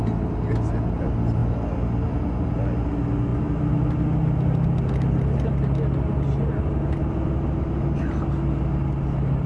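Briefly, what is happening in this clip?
Tour coach engine running steadily, heard from inside the cabin.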